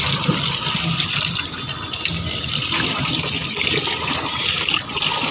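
Water running from a hose into a tub of wheat grains and splashing as the grain is stirred and washed by hand, with small irregular splashes and grain swishing.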